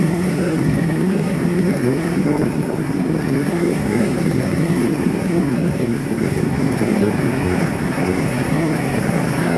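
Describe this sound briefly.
Loud, steady drone of a large Amazon riverboat's diesel engine running under way, with the rush of its wake water breaking alongside.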